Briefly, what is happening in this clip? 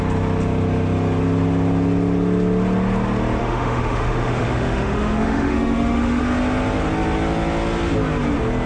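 LS V8 race engine in a 1983 Toyota Celica, heard from inside the car, running hard on track.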